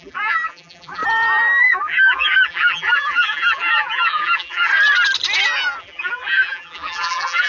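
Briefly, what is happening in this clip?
Geese honking.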